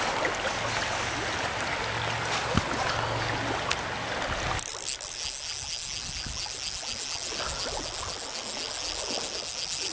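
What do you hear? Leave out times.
Running river water with splashing at the surface as a hooked rainbow trout is played on a fly rod.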